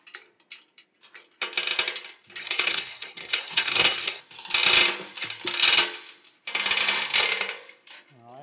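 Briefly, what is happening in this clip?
Hand chain of a manual chain hoist on a gantry crane being pulled hand over hand, the chain rattling through the hoist as it lowers a heavy hydraulic cylinder.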